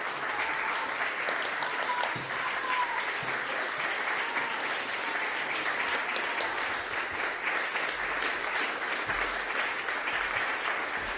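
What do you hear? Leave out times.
Audience applauding steadily, with a few voices calling out above the clapping.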